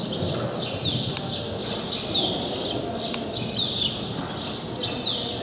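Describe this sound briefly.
Small birds chirping.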